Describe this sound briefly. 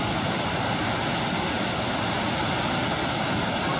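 Ithaca Falls waterfall: a loud, steady rush of falling water, an even noise with no breaks.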